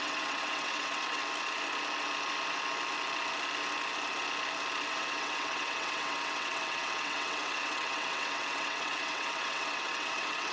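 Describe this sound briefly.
8mm film projector running.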